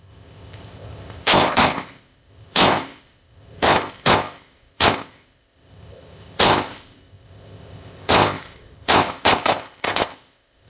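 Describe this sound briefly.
Handgun shots from a line of kneeling shooters firing at will: about two dozen sharp reports at irregular intervals, sometimes two or three in quick succession, each with a brief ring-out.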